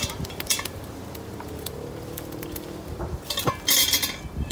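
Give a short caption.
Cast iron Dutch oven and its lid clanking: a series of sharp metal-on-metal clinks and knocks as the lid is lifted off with a lid lifter and set back on the pot.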